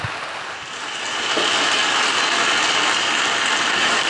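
Audience applauding, the clapping swelling about a second in and then holding steady.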